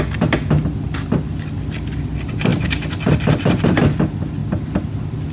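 Coarse sandpaper, folded in half, scratching in short strokes against the leather sole of a figure skate boot, sanding down a lifted, bumpy area. The strokes come in two bouts with a pause of about a second between them.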